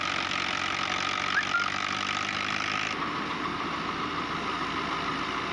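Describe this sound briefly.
Dabang 85 tractor engine running steadily while it drives a wheat thresher, the thresher's drum and blower adding a continuous machine whir and the rush of blown straw.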